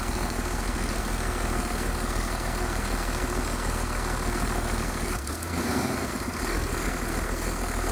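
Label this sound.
diesel engine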